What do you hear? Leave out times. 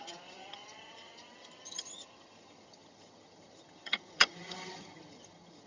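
Sharp clicks and taps of a steel carpenter's square being set down and handled against teak beams while marking out. Several drawn-out calls rising and falling in pitch sound in the background.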